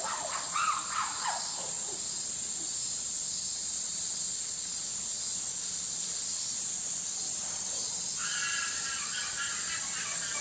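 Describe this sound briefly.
Steady, high-pitched drone of a cicada chorus.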